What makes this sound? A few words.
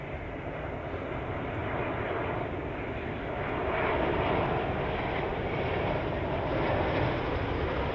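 jet airliner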